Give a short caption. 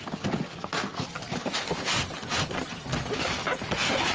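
Handling and unpacking an air-tool case: irregular taps and knocks as the printed sleeve and grey plastic case are turned over on the table.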